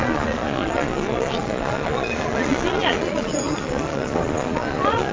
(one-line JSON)
{"title": "Le Mans, France - Public holiday", "date": "2017-08-14 17:45:00", "description": "A public holiday evening, a lot of people are in the bars, drinking and enjoy the sun.", "latitude": "48.00", "longitude": "0.20", "altitude": "68", "timezone": "Europe/Paris"}